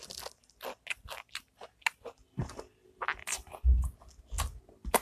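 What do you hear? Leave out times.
Close-up chewing of Mister Potato ghost pepper potato crisps: irregular sharp crunches and crackles.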